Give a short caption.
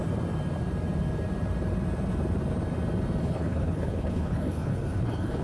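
Tour helicopter's rotor and turbine running close by as it lifts off, a steady loud throb with a faint whine above it that drifts slowly in pitch.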